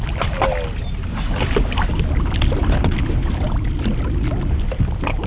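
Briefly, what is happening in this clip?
Steady low rumble of wind and water around a bass boat, with scattered small knocks and clicks.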